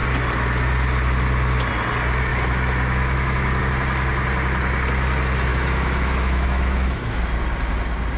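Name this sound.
tractor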